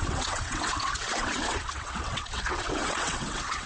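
Pool water splashing and sloshing as arms sweep and cross through it at waist height, in a run of irregular splashes.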